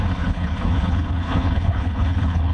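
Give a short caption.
Touring motorcycle engine running steadily while cruising on the highway, under steady wind and road noise.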